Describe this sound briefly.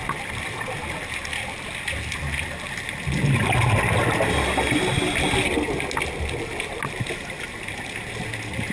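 Recorded underwater: scuba regulator exhaust bubbles gurgling in a few long bursts as the diver breathes out, over a steady hiss, with scattered sharp clicks.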